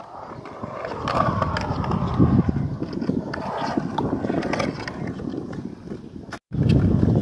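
Skateboard wheels rolling over a concrete skate bowl, the noise swelling and fading as the rider carves the transitions. It breaks off briefly near the end and comes back louder.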